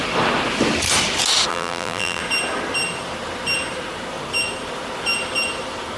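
Touchscreen control panel of a program-controlled guillotine paper cutter beeping as keys are pressed: about nine short, identical beeps at an uneven pace, some in quick pairs. About half a second in come two sharp noises, and near the end the cutter's motor starts with a low hum.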